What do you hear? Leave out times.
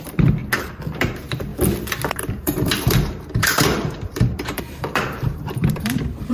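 Metal key clicking, scraping and rattling in a door lock, with irregular knocks from the door hardware as the lock refuses to open.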